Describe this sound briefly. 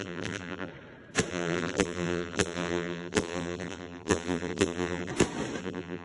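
Aerial fireworks bursting overhead: about twenty sharp bangs in an irregular, quickening series, with a steady rumble of more distant fireworks between them.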